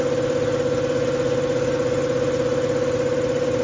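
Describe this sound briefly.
NTS300 common rail injector test bench running a Bosch injector at 160 MPa rail pressure and 800 rpm pump speed: a steady mechanical drone with a fast, even ticking from the injector firing.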